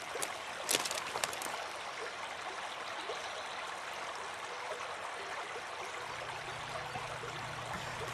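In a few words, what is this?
ambience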